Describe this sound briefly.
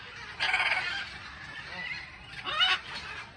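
Parrots squawking.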